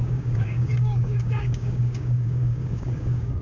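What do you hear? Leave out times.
Audio from cameras mounted on racing road bicycles: wind rushing over the microphone and tyre noise on the road, changing in character at each cut between cameras.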